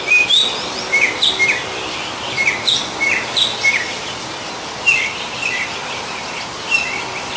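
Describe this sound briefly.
Small songbirds chirping.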